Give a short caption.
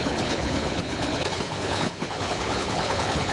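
Harz narrow-gauge steam train's coaches running over the rails, heard from an open coach end platform: a steady rumble with the clickety-clack of wheels over rail joints.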